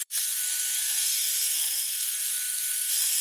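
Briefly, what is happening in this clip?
Milling machine running.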